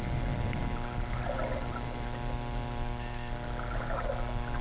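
Underwater sound through an action camera's waterproof housing: a steady low hum and rumble, with faint gurgles coming and going.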